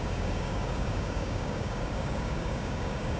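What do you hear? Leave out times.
Steady jet engine noise of a widebody airliner taxiing on the airport apron: a continuous low rumble with a faint whine over it.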